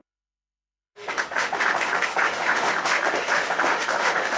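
Crowd applauding with dense, even clapping, starting abruptly about a second in after a brief silence.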